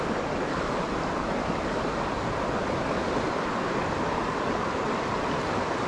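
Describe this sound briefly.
Shallow rocky trout stream flowing past close by: a steady, even wash of moving water.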